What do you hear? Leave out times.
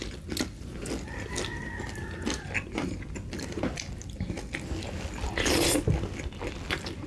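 Wet chewing and slurping of spaghetti and bites of fried spring roll, with many short clicks and crunches and a few louder sharp sounds.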